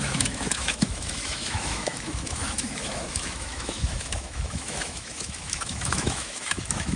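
Pigs munching bread: many small irregular crunches and smacking chewing clicks over a low rumble.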